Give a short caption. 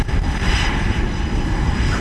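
Loud rumbling noise on a carrier flight deck.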